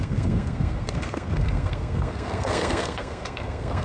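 A shallow river running over stones, with wind on the microphone, a few small scattered clicks, and a brief louder rush about three seconds in.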